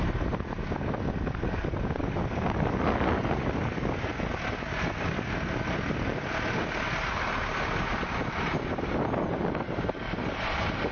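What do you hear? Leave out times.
ASA-LIFT beetroot harvester at work, its conveyors and elevator chains running with a loud, steady mechanical noise and an engine running underneath.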